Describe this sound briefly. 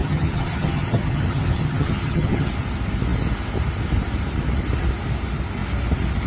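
Kobelco SK200 crawler excavator's diesel engine running as the machine works, with strong wind buffeting the microphone as an uneven low rumble.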